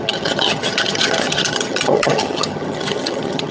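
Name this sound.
plastic bag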